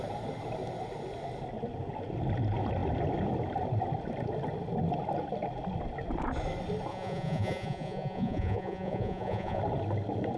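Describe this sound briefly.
Scuba regulator breathing heard underwater.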